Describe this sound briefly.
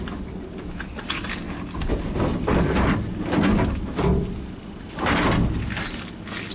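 Wooden pallets and boards being loaded into a truck bed: a series of wooden knocks, clatters and scrapes.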